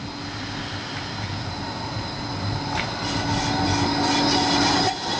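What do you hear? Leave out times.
Bombardier Flexity 2 light-rail tram rolling round a tight curve, its wheels squealing in high steady tones with clicking from the rails. The sound builds as the tram comes close and is loudest as it passes.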